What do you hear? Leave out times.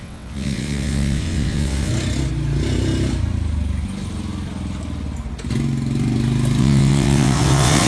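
Honda TRX90 quad's small four-stroke single-cylinder engine running as it is ridden around.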